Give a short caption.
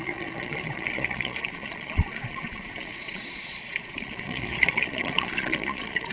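Underwater sound of scuba breathing through a regulator.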